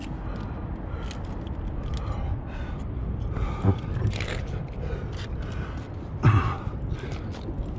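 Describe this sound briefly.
A rock climber breathing hard while jamming up a granite crack.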